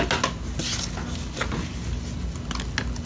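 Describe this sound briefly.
Light clicks and taps of plastic paint squeeze bottles being handled.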